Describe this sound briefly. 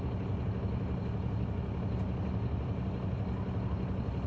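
Caterpillar C13 diesel engine of a NABI 40-SFW transit bus, heard from the rear seats inside the bus, running at a steady, unchanging note.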